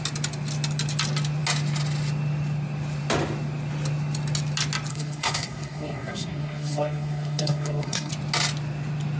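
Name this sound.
coin slot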